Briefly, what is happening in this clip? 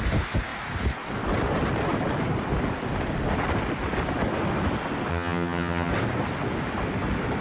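Heavy storm rain and strong wind in a loud, steady rush.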